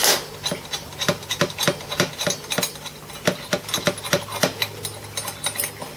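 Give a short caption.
Metal machine parts being handled and separated by hand: a run of small irregular clicks and knocks.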